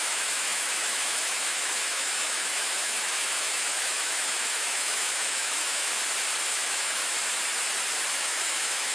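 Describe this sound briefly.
75-ton-class kerosene–liquid-oxygen rocket engine firing steadily during a long-duration static test: a loud, unbroken rushing noise, strongest in the high end with little deep rumble.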